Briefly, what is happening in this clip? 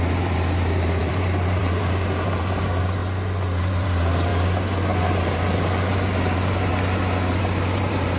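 Heavy construction machine's diesel engine working.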